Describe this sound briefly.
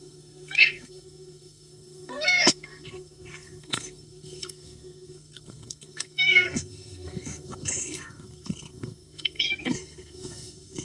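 Two domestic cats play-fighting.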